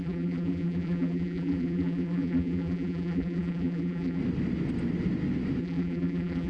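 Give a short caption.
Inside the cabin of a Boeing 787-8 taxiing: its GE GEnx engines running at taxi power, heard as a steady low hum and rushing noise with a faint high whine, unchanging throughout.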